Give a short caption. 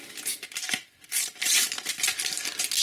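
A Panini sticker packet being torn open by hand.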